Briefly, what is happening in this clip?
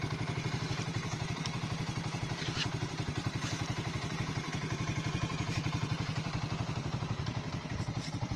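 Honda CD 70's small single-cylinder four-stroke engine idling steadily.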